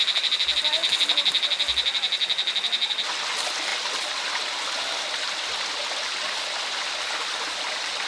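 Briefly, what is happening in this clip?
Rushing water of a forest stream.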